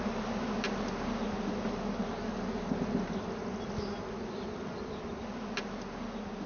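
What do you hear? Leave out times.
Honeybees buzzing in a steady hum over an open hive.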